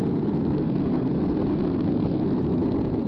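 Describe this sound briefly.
Steady, loud rumble of an airliner's jet engines and cabin noise, heard from a window seat over the wing as the plane rolls along the ground ahead of takeoff.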